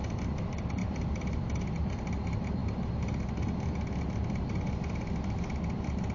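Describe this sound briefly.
Caterpillar C13 ACERT diesel engine of a NABI 416.15 transit bus heard from the rear seats inside the cabin, running with a steady, even rumble.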